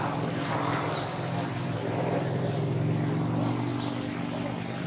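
A motor vehicle's engine running with a steady low hum, a little louder in the middle, with faint high chirps near the start.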